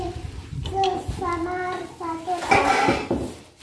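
Rustling and metal clatter of machine parts being unpacked from bubble wrap and a cardboard box, with a burst of it about three seconds in, under high-pitched voices, a child's among them.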